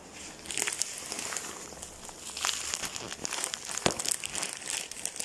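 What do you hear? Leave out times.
Close handling noise as a phone is moved by rubber-gloved hands: rustling and crinkling with scattered knocks.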